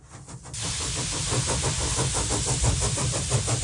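Steam engine running under the title sequence: a steady hiss of steam with a fast, even beat, fading in from silence over the first second.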